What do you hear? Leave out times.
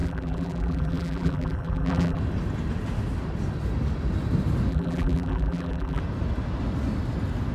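Freight train of steel open-top hopper cars rolling steadily past at close range, the wheels rumbling on the rails.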